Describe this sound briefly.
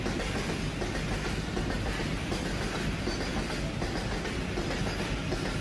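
Open freight wagons loaded with coal rolling past: a steady, loud rumble and clatter of wagon wheels on the rails.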